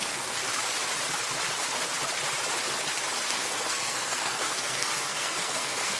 stream runs through a high cascade, / run off from lake Anza
California, United States of America, 26 March 2010, 16:00